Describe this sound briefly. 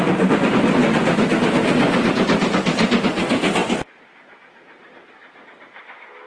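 Two steam locomotives double-heading a passenger train, working hard with loud, rapid exhaust beats.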